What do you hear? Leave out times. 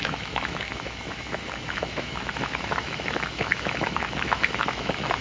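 Pot of yashabushi (alder-cone) dye bath boiling, giving a steady run of small irregular bubbling pops.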